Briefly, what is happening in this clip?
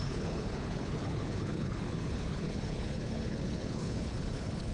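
Steady city traffic and road noise around a bicycle riding among cars and motorcycles.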